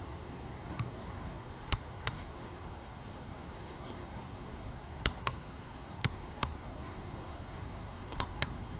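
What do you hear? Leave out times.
Computer mouse clicking: sharp, irregular single clicks, some in quick pairs, over a faint room hiss.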